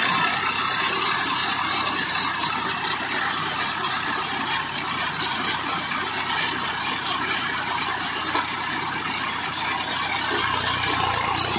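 Massey Ferguson 241 DI tractor's diesel engine running steadily while it pulls and drives a small round baler through windrowed rice straw. A thin, high, steady whine joins for a few seconds in the middle.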